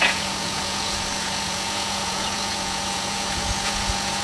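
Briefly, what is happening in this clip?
A steady electrical hum.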